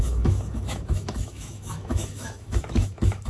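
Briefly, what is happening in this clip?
Paintbrush working oil paint onto a linen-covered panel: faint, irregular scratchy strokes and light taps.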